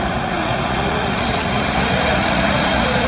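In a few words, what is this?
combine harvester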